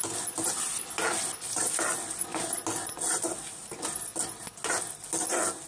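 A spatula scraping and knocking against a kadai in quick, irregular strokes, stirring masala-coated drumstick pieces as they fry, over a steady sizzle.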